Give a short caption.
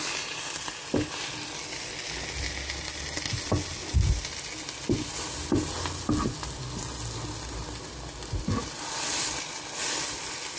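Vegetable omelette sizzling steadily in a frying pan. A wooden spatula scrapes and knocks against the pan now and then.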